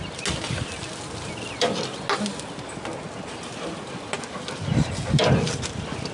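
A few separate sharp clicks and knocks over a faint outdoor background, the loudest a little over two seconds in.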